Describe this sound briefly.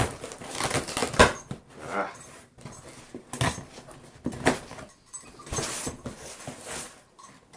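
Cardboard box being slit open with a knife and its packing tape and flaps torn and pulled apart.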